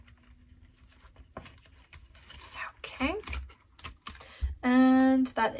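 Light rustling and small clicks of paper bills and clear vinyl cash-envelope pockets being handled in a ring binder. From about halfway a woman's voice comes in, with a long held sound about five seconds in.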